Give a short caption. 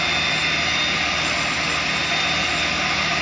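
Electric hand mixer switched on, its beaters running steadily in a cup of paint with a high motor whine.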